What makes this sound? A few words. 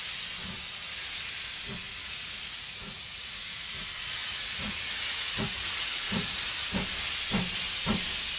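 steam locomotive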